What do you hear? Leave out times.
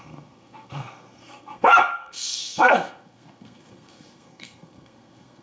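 Australian cattle dog barking.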